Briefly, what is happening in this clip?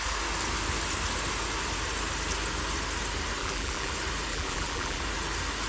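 Bitter gourd slices deep-frying in hot oil: a steady sizzle with faint scattered crackles.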